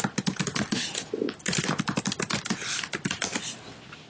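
Quick typing on a computer keyboard, a fast run of light keystrokes that stops near the end.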